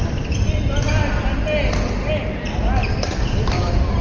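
Busy indoor badminton hall: sharp racket-on-shuttlecock strikes and sneakers squeaking on the wooden court floor, over the chatter of many voices, all echoing in the large hall.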